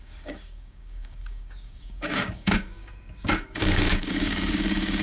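Sewing machine starting up about three and a half seconds in and running steadily, stitching through the fabric layers. Before it come a couple of sharp clicks.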